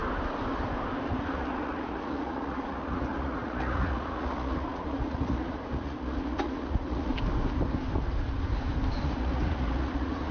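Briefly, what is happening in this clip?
Bicycle ride over a paved path: wind buffeting the camera microphone as a steady low rumble, with a constant hum and rattle from the tyres rolling over the paving.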